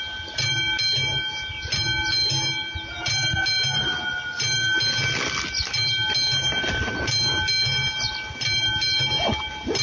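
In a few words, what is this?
crossing bell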